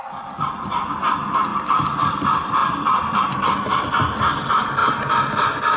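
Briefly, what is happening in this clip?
OO gauge model locomotive (LNER No. 10000) running on the layout: a steady mechanical whirr of motor and gears.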